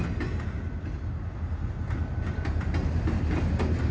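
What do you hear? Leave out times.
Freight train of autorack cars rolling past, with a heavy rumble and the clack of wheels over rail joints.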